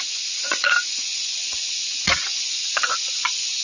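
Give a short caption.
Scattered sharp clicks and knocks of objects being handled over a faint steady hiss.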